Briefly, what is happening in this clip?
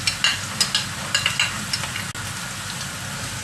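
Sliced onions sizzling in oil in a non-stick wok on a full flame as chopped ginger, garlic and green chillies are tipped in and stirred.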